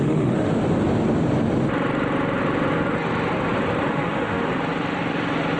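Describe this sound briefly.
Steady roar of many hot-air balloon inflator fans running at once inside a huge hangar.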